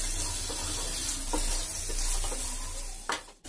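Brinjal pieces, peanuts and spice powder sizzling in hot oil in a kadai while a wooden spatula stirs and scrapes them around the pan. The sound breaks off for a moment near the end.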